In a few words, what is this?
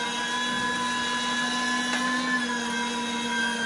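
meat grinder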